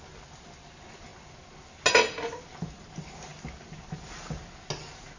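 A metal pot lid clanks down with a ringing sound about two seconds in. Then a wooden spoon stirs a pot of simmering chicken-gizzard stew, knocking and scraping against the metal pot about two or three times a second.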